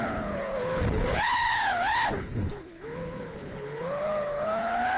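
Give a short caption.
Wizard X220S racing quadcopter's brushless motors and propellers whining, recorded from on board. The pitch keeps swooping up and down with the throttle, and the sound drops away briefly a few times.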